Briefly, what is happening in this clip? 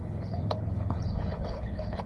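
A tennis ball being struck and bouncing on a hard court.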